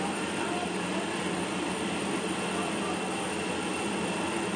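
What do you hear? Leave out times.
Steady loud drone of heavy airfield machinery.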